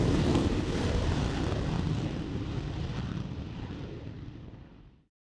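Jet aircraft noise, loudest at the start and fading steadily until it stops just before the end.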